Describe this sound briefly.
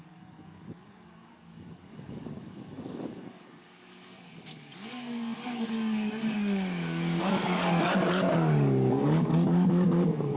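Suzuki Swift autocross car's engine revving hard, its pitch rising and falling over and over with gear changes and lifts off the throttle.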